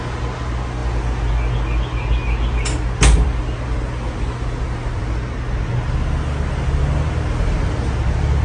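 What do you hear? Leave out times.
53-inch Casablanca Spirit of Saturn ceiling fan running, with a steady low motor hum and air noise.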